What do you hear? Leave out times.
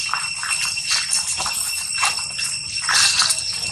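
Irregular crunching and rustling of footsteps through dry leaf litter, over a steady high-pitched ringing drone.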